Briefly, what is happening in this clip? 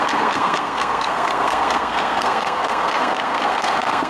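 Rapid, continuous hoofbeats of two harness horses pulling sulkies at racing speed on an asphalt road, over a steady rushing noise from the vehicles driving alongside.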